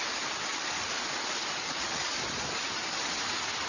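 Torrential rainstorm with strong wind: a dense, steady rushing of heavy rain.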